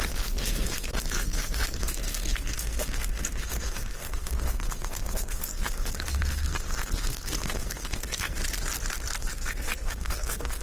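Rabbit chewing celery leaves close to a clip-on microphone: rapid, continuous crisp crunching and crackling.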